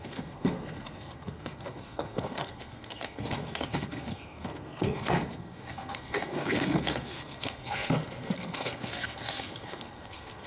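A cardboard shipping box being opened by hand: flaps pulled open and scraping, then packing paper and a plastic bag crinkling, with irregular taps and rustles throughout.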